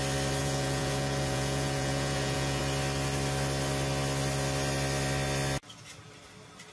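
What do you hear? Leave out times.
Electric paint sprayer running, spraying paint.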